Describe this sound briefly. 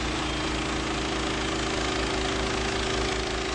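Woodland Mills HM126 band sawmill's gas engine idling.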